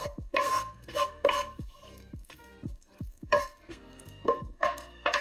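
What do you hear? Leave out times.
Wooden spatula knocking and scraping against a wok as sauce-coated fried pieces are pushed out onto a plate.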